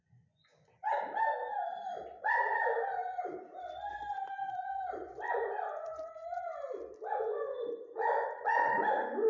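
German Shepherd dog giving a string of loud whining, howl-like calls. Each call lasts about a second and starts high, then slides down in pitch. The calls begin about half a second in and come one after another with short breaks.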